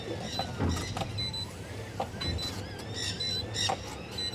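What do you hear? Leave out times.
Boat engines idling low and steady, with scattered short high squeaks, chirps and clicks over the top.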